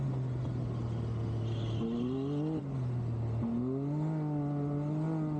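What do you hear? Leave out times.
Can-Am Maverick X3's turbocharged three-cylinder engine being driven hard, its revs climbing and falling back over and over as the throttle goes on and off between corners.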